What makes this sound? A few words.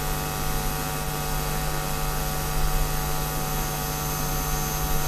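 electrical hum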